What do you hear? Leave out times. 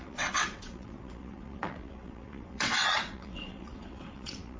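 Close-up eating sounds of pork ribs and rice eaten by hand: scattered chewing and lip-smacking clicks, now and then a louder short sound, over a steady low hum.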